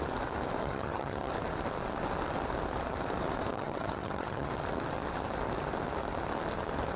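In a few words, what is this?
rain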